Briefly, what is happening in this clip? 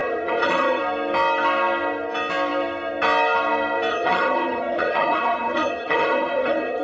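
Swinging church bells, several ringing together at close range in the belfry: a steady, unbroken run of overlapping strikes, each stroke ringing on into the next.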